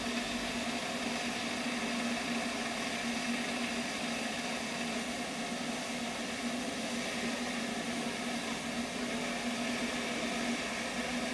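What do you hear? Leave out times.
Double Fairlie steam locomotive standing in steam: a steady, unbroken hiss of escaping steam with a low hum under it.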